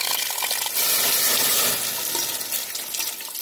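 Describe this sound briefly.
Water from a water-butt tap running and splashing over the hot steel socket of a spade, quenching it so that it steams.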